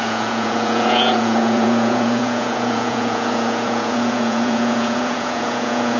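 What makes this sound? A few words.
car engine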